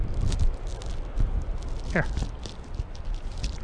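Strong wind buffeting the microphone, a steady low rumble, with scattered small clicks and rustles.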